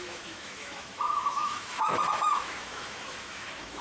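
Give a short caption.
Zebra dove (perkutut) cooing.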